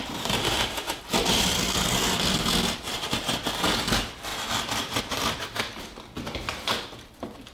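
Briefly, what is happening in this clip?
Utility knife slicing through a corrugated cardboard box along its cut line, in scraping strokes mixed with knocks and rustles of the box being handled.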